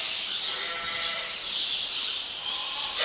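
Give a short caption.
Sheep bleating in a barn.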